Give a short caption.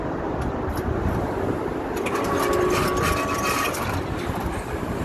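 Shopfront roller security grille rolling up, a steady mechanical rumble.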